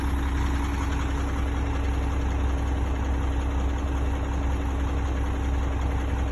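Concrete mixer truck's diesel engine idling steadily, a low, even drone with a constant hum.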